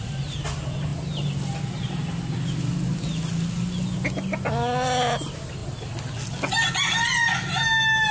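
A rooster crowing twice: a short crow about halfway through and a longer one with held notes near the end, over a low steady hum in the first half.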